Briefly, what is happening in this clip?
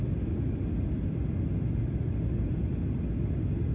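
Steady low rumble of cabin noise in a Boeing 737-800 descending toward landing: airflow and its CFM56-7B engines, unchanging throughout.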